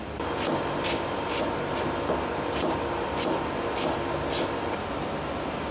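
Kitchen knife chopping onion on a plastic cutting board: single sharp knocks about every half second, stopping about four and a half seconds in, over a steady kitchen hum.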